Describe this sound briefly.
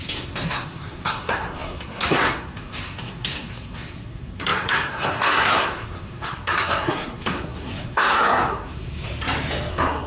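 Building-site hand-tool work: metal shovels scraping and clinking against rubble and concrete, with other tools knocking, in a string of short irregular bursts over a low steady hum.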